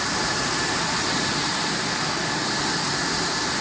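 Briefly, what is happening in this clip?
Automatic french fries processing line running: stainless mesh-belt conveyors and their motors give a steady, even rushing noise with a constant whine on top.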